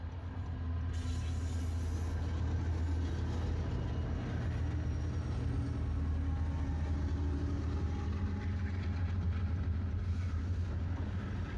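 Norfolk Southern diesel freight locomotives rumbling loudly past at close range, followed by the freight cars rolling by on the rails. Near the end the sound cuts off abruptly to a much quieter, faint background.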